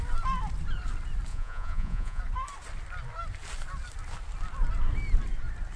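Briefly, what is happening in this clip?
A flock of geese honking throughout, many short calls overlapping, with wind buffeting the microphone.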